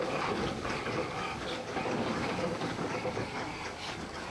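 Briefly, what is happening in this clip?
Steam hissing from a Darjeeling Himalayan Railway B-class narrow-gauge steam locomotive as it works with its train.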